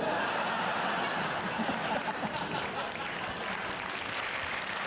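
Studio audience applauding, breaking out suddenly as a joke ends and holding steady.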